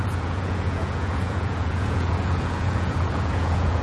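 Steady outdoor road-traffic noise: a continuous low rumble under an even hiss, with no distinct events.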